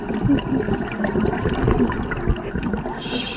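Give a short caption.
Underwater sound of a scuba diver's breathing through a regulator: a continuous low bubbling rumble of exhaled bubbles.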